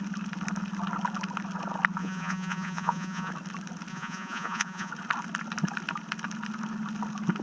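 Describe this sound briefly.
Underwater sound.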